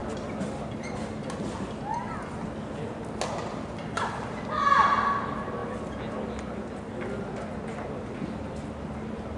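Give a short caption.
Badminton doubles rally in a sports hall: scattered sharp clicks of racket hits on the shuttlecock and players' footwork on the court, over a steady low hum.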